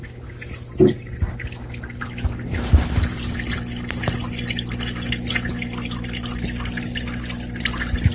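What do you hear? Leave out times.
Water dripping and trickling from a pump-fed perforated drip pipe onto moss and rocks and into the tank water: irregular drips, a few of them louder, over a steady low hum.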